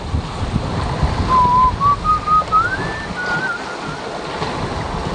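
Wind buffeting the microphone and sea rushing past a sailboat's hull under sail. About one and a half seconds in, someone whistles a short wavering phrase of a few notes that steps up in pitch and then dips.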